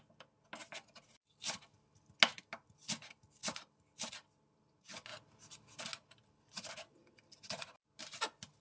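Chef's knife cutting vegetables on a cutting board: first Korean radish, then green onion and chili peppers. Short separate knocks of the blade on the board come at an uneven pace, about two or three a second.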